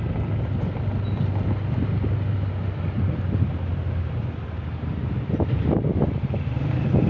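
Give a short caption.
Motorcycle riding along with its engine running as a steady low hum, and wind buffeting the microphone.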